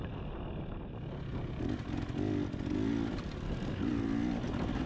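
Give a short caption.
Dirt bike engine being ridden on a trail, revving up in several bursts of throttle and dropping back between them.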